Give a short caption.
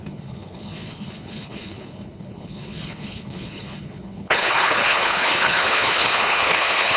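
Scratching and rubbing of a comb and gloved fingers working through hair against the scalp, a steady rasping texture.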